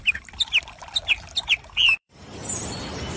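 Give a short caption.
Small songbirds chirping in quick, repeated rising-and-falling calls, with abrupt cuts.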